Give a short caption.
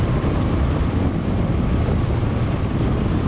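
Steady wind rush buffeting an action camera's microphone while it moves along a road, heavy and low, with road noise under it and a faint steady whine.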